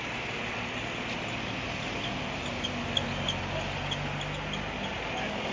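Street noise: cars running and passing slowly, a steady hum and rumble, with faint voices in the background.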